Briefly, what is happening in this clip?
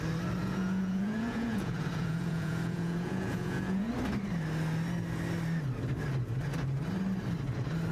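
Škoda Fabia R5 Evo rally car's turbocharged 1.6-litre four-cylinder engine heard from inside the cockpit, driven hard with its revs rising and falling again and again through gear changes.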